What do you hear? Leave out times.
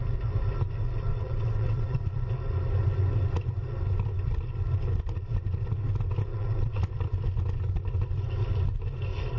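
Steady low rumble of wind buffeting a handlebar-mounted GoPro's microphone while riding a road bike, with tyre and passing-car noise underneath.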